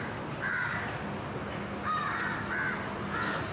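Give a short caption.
Birds calling outdoors: a run of short, repeated calls, some in quick pairs, over a steady low background hum.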